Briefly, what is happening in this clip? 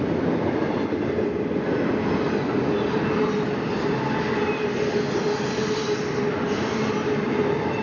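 CN freight train cars passing at full speed, steel wheels rolling and clattering over a rough section of track. A steady ringing tone runs underneath.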